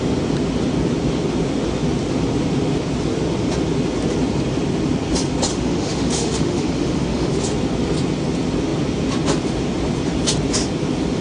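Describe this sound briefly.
Steady cabin noise inside an Airbus A320-232 airliner in flight: a deep, even rumble of the engines and the airflow over the fuselage.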